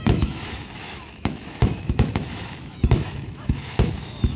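Aerial firework shells bursting in a rapid, irregular barrage: about ten sharp booms within a few seconds.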